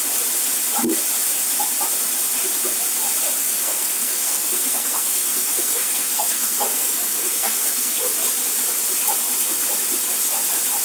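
Tractor-driven grain cleaning machine running: its winnowing fan gives a steady rushing hiss, with scattered light ticks and one sharp knock about half a second in.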